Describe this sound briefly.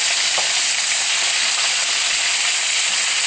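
Seasoned chicken tenderloins frying in a skillet of shallow oil: a steady sizzle, with a few light clicks as tongs turn the pieces in the pan.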